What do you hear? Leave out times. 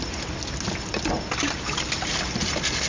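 Wet heap of freshly caught small shrimp, fish and leaf litter on a plastic sack being stirred and picked through, giving scattered light clicks and wet patters over a faint low hum.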